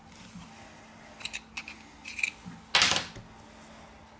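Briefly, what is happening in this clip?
Thin iSesamo opening tool prying and scraping along the glued edge of a broken smartphone screen, with scattered small clicks and ticks.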